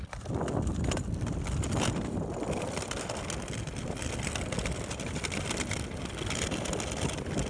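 Rushing wind on the microphone of a moving camera with low road rumble, rising suddenly about half a second in and then holding steady.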